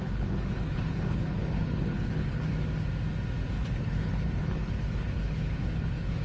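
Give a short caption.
Piper Aerostar 700's twin piston engines running at low taxi power: a steady, even drone with a low hum.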